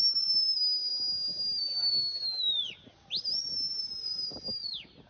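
A pigeon keeper's loud whistling to his flock in flight: two long high whistles, each snapping up in pitch, held, then sliding down at the end, followed near the end by a quick run of short rising whistles.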